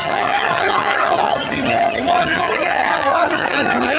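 A packed crowd chattering, many voices talking and calling out over one another at once.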